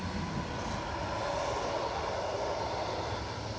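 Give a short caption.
Long freight train passing close by behind an electric locomotive, its loaded timber wagons and sliding-wall vans rumbling over the rails.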